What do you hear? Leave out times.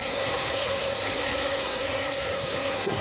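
Air fryer running with a steady hum and hiss while its basket is pulled open on a roasting chicken.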